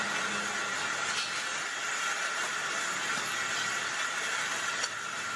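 Traub-type automatic lathe running and turning metal rod under coolant: a steady mechanical whir with a constant high hum, and a faint tick near the end.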